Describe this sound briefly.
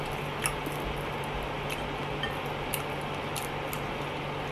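A person eating fried chicken with her hands, close up.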